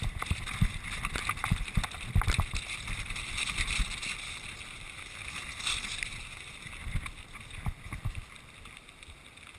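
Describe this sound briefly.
Mountain bike rattling and clattering over loose rock on a downhill track, with wind on the microphone.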